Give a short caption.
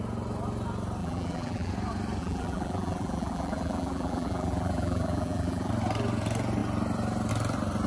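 Small portable petrol generator running steadily with a low engine hum that grows slightly louder.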